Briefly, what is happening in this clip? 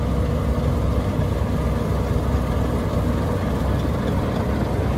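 Case IH 8260 Axial-Flow combine running steadily: a constant heavy engine drone with steady tones over it.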